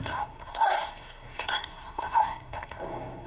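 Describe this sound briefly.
Kitchen knife cutting set jelly in a glass bowl, its blade scraping and tapping on the glass in irregular strokes.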